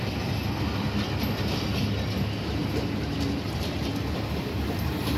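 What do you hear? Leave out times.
Pakistan Railways passenger coaches of a departing train rolling past at close range, a steady rumble of wheels running over the rails.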